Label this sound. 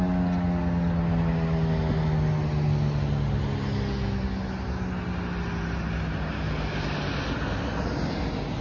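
warning siren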